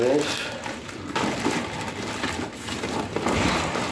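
Clear plastic bag crinkling and rustling as a pool filter pump wrapped in it is handled and packing is rummaged in a cardboard box. The crinkling becomes busier from about one and a half seconds in.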